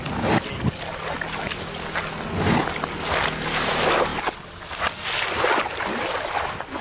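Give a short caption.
Canal water sloshing and splashing around a worker wading among floating green coconuts and heaving bunches of them, with several sudden splashes or knocks spread through.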